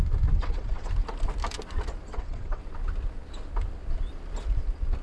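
A vehicle driving over a rough road: a steady low rumble with frequent short knocks and rattles.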